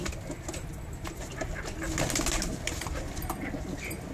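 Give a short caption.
Domestic pigeons cooing in short low repeated calls.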